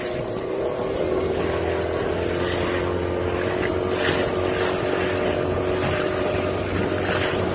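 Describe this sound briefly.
Motorboat engine running, with wind buffeting the microphone.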